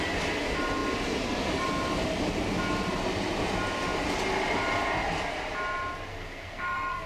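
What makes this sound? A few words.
crossing bell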